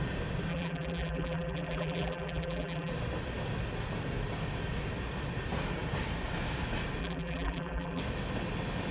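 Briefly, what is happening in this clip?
Freight train of covered cement hopper cars rolling past: a steady rumble of steel wheels on the rails.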